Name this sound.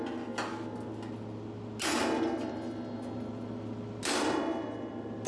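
hammer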